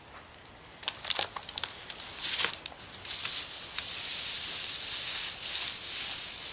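A hand rummaging through the straw packing of a wicker hamper: scattered crackles and rustles, turning into a steady rustling from about three seconds in.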